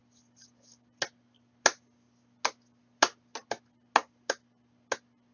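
About ten sharp, irregularly spaced clicks, a few tenths of a second to most of a second apart, starting about a second in, over a faint steady electrical hum. A few soft rustles come just before the first click.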